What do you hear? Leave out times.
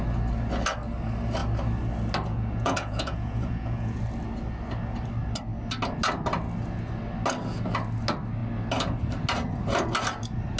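Irregular metallic clicks and taps of a wrench working the tension-adjusting bolt on an AC blower motor's sliding base, turned clockwise to tighten a loose drive belt. A steady low machinery hum runs underneath.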